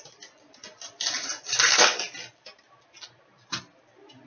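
Hockey trading cards being handled and laid down on a glass counter: a rustling stretch starting a little over a second in and loudest about two seconds in, with a few light taps.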